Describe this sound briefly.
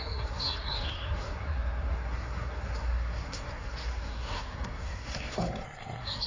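Small songbirds chirping and singing in short, scattered calls over a steady low background rumble, with a few faint clicks.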